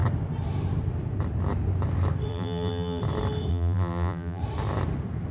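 Microwave oven transformer high-voltage rig giving a low mains hum, with about eight short, sharp crackles at irregular intervals.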